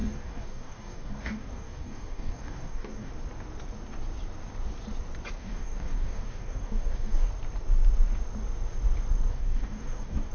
A recording taken during a walk on the bridge over the pond.
CT, USA, 17 September 2018, 14:00